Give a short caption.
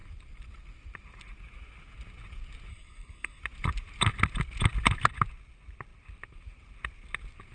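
Mountain bike riding fast down a dry dirt trail.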